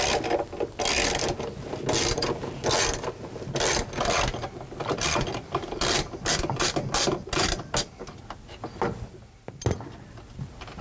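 Hand ratchet with an extension and 3/8-inch socket clicking in short runs as it backs screws out of a washing machine's drain pump cover; the clicking thins out near the end.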